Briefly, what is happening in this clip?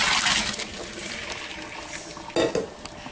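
A utensil working against cookware.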